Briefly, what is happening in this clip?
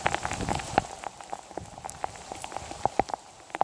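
Heavy rain falling steadily, with many sharp, irregular taps of drops landing close to the microphone.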